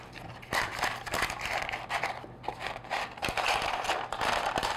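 Parchment paper crinkling and rustling as it is pressed and smoothed into a metal loaf pan, in irregular small crackles.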